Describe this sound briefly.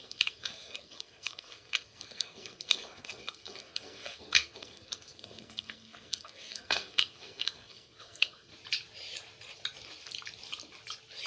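People chewing a meal of rice and chicken curry eaten by hand, with wet mouth noises and many short, irregular clicks and smacks.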